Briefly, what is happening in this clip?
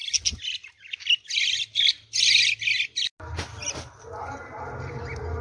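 Budgerigars chattering in quick high chirping bursts.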